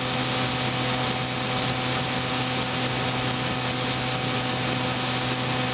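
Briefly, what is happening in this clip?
Onboard sound of a Skywalker FPV model plane in flight: a steady whine from its electric motor and propeller over a rush of air.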